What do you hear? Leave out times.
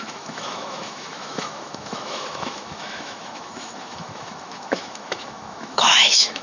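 Footsteps of people walking, with faint hushed voices.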